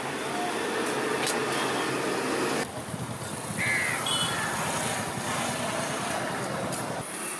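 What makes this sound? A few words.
traffic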